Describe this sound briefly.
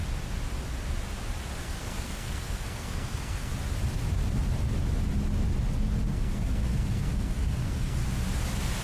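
A steady rushing hiss over a low droning hum.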